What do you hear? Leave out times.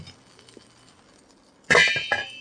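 Kitchen utensils clinking and knocking against glass and ceramic dishware: a scattered string of separate sharp strikes with quiet between them, a few ringing briefly.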